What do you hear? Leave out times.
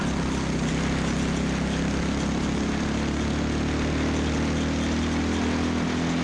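Briggs & Stratton LO206 single-cylinder four-stroke kart engine at racing speed, heard close up from on board the kart. Its pitch rises and falls repeatedly as the kart speeds up and slows for corners.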